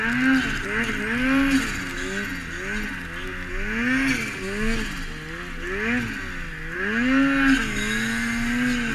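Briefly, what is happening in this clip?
Ski-Doo 850 turbo snowmobile's two-stroke twin, fitted with a Jaws exhaust can and a Silber blow-off valve, running hard under load in deep, heavy powder.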